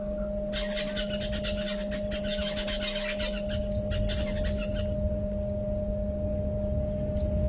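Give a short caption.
Outdoor waterhole ambience over a steady electrical hum in the live-camera audio.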